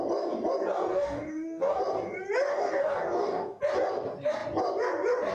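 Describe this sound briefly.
Dogs barking continuously in rapid, overlapping barks.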